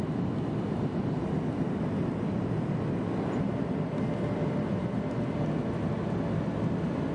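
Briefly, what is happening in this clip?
Steady cabin roar inside a Boeing 737-800 on approach with its flaps extended, heard from a window seat over the wing: the CFM56-7B jet engines and the rush of airflow blend into one even, low rumble.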